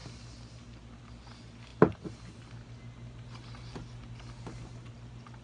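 A person chewing a mouthful of chewy udon noodles with the mouth closed: faint, soft mouth sounds and small ticks over a steady low hum, with one sharp click about one and a half seconds in.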